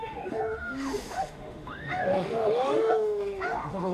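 A dog barking several times in short calls, with people's voices in the background.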